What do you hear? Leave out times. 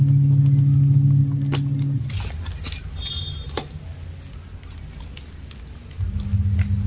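Small metal clicks and clinks from a sling bag's gold-tone strap hooks and rings as the bag is handled. Two spells of a steady low hum lie under the clicks.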